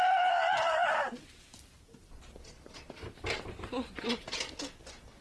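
A loud, high-pitched scream lasting about a second and a half, rising slightly in pitch. A few faint short knocks follow a couple of seconds later.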